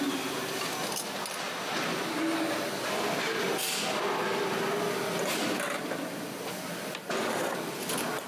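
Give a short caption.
Automatic can-filling line running: aluminium cans clinking and knocking together as they move through the machine, over a steady mechanical clatter and hiss from the filler.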